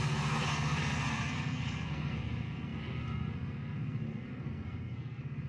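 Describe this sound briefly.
Diesel locomotive of a departing Metra commuter train, an EMD F40PH, running under power with its engine drone and wheel noise fading steadily as the train moves away.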